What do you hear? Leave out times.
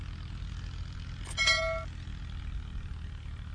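A tractor engine runs steadily.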